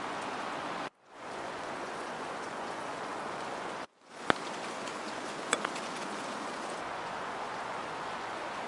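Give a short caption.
Steady rain falling on wet forest ground, leaves and a fallen trunk, with a few sharp drop hits and brief gaps where the sound breaks off.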